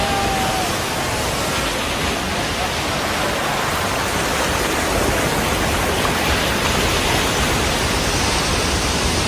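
Heavy surf breaking over rocks: a steady rush of churning white water.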